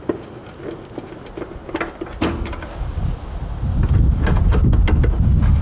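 Needle-nose pliers and metal spade connectors clicking as thermostat wires are pulled off an air-conditioner contactor: a few sharp clicks, the loudest about two seconds in. A low rumble builds over the second half.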